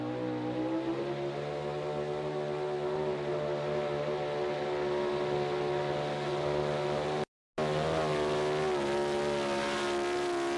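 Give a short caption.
A Chevrolet pulling pickup's engine at high revs under full load, dragging the sled.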